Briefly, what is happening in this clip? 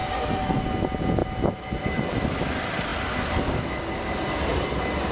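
Utrecht 5000-series articulated light-rail tram passing close by on ballasted track, its wheels rumbling and knocking on the rails.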